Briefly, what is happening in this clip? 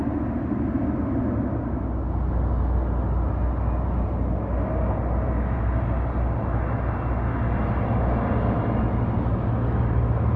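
Azul ATR 72-600 turboprop with Pratt & Whitney PW127F engines landing and rolling out on the runway.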